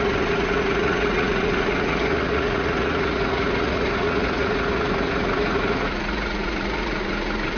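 Engine of a truck-mounted aerial work platform running steadily, with a constant hum, while its boom lifts the bucket.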